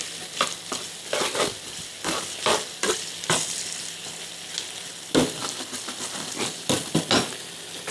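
Kitchen tongs clicking and knocking in a frying pan of onions, irregular sharp taps over a faint sizzle. A man's voice starts right at the end.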